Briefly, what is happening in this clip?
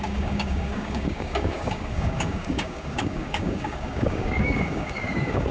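Heavy diesel machinery running with a steady low rumble.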